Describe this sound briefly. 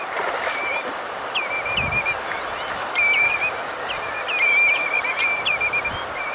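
Birds calling at a lagoon: a continual run of high, rapidly repeated chirps over a soft outdoor hiss.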